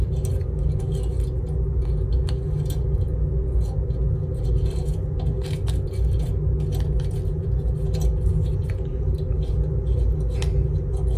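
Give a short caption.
A steady low hum with a few steady tones in it, unchanging throughout, and now and then a faint click from small metal parts being handled.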